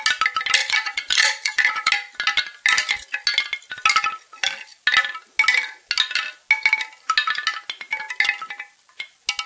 After 12 years it was time to contribute to this wonderful website. Some recordings of my mother's wind chimes.
They are wooden, metal, or plastic and i recorded them with a sm7b, focusrite preamp. unedited and unprocessed, though trimmed.
I'll try to record them all.
unprocessed, percussive, windchime, wood, knock, wind-chime, wooden